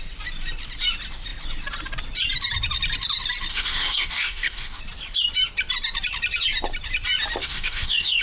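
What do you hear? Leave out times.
A flock of sociable weavers chattering at their colony.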